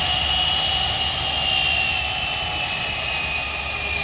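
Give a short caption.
Airbus A319's twin jet engines whining at taxi power as the airliner taxis past.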